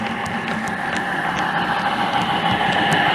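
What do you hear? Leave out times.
Model diesel multiple unit running on the layout, its DCC sound decoder playing a diesel engine sound over the clatter of the wheels on the track. It grows louder as the train comes closer.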